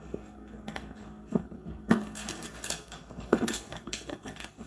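Small items being handled and set down on a hard surface: a string of light, irregular clinks and knocks.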